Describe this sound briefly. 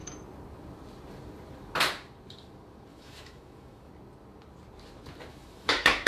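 Metal-on-metal knocks from a stuck exhaust VVT unit being worked off a Volvo B5254T camshaft.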